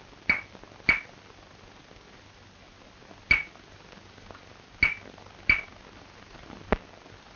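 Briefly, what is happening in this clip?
Hyoshigi.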